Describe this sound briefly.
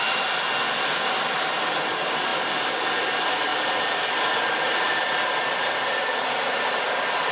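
Boeing 767-300 airliner's jet engines running at low thrust as it taxis close by: a steady whine of several high tones over a broad rush.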